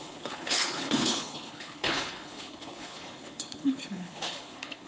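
Soft kitchen handling sounds as grape leaves are picked over and laid out for rolling tolma: a few light knocks against a dish, about a second and two seconds in, with rustling in between.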